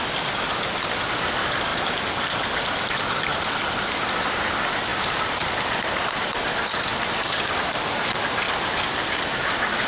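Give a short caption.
A raccoon crunching crackers: scattered crisp cracks.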